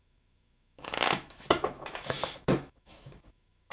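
A deck of tarot cards being shuffled by hand. The shuffle starts about a second in: a dense rustle of cards with a couple of sharp snaps, then a briefer, softer patch of card noise.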